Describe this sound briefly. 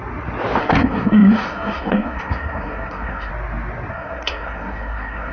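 Cooked crab being pulled apart by hand, its shell giving a few scattered small cracks and clicks.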